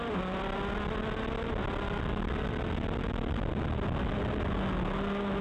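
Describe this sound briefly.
TM KZ10C 125 cc two-stroke shifter-kart engine at racing pace, heard from on board: loud, its pitch climbing under acceleration and dropping sharply again and again as the kart goes through the corners.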